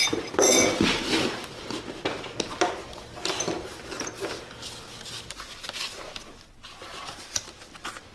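A ceramic mug with a spoon in it is set down on a table with a clink and a knock about half a second in. Then come the soft rustles of paper pages being leafed through, with an odd small tap.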